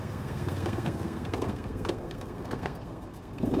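Pigeons cooing faintly in the background over a low, steady hum.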